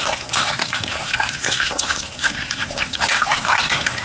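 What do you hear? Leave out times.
Water splashing and sloshing in a stainless steel basin as a slab of raw pork is rubbed and rinsed by hand, in quick, irregular splashes.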